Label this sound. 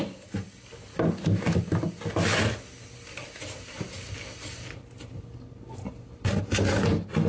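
toilet flush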